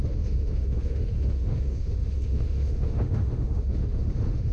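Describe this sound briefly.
Wind noise on the microphone as a bike rides a gravel road: a steady, loud low rumble with scattered small crunches and rattles from the tyres on the gravel.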